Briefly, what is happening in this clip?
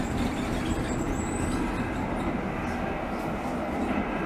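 Helsinki city tram running, heard from inside the passenger cabin: a steady rumble of the motors and the wheels on the rails.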